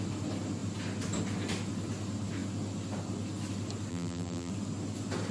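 A steady low hum, with one sharp click at the very start and a few faint ticks after.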